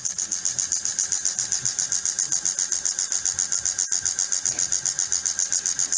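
Timken-type lubricant tester running under load, its electric motor turning the steel test ring against the test block in the oil cup: a steady, high-pitched rhythmic hiss pulsing about nine times a second. A single sharp click comes about halfway through.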